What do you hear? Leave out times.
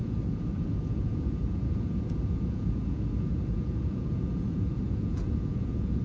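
Steady cabin noise aboard an Airbus A321 on approach: a constant low rumble of engines and airflow, with a faint steady hum above it.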